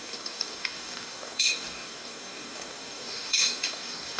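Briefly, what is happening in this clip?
Metal spoon clinking against a bowl as a toddler spoons up food.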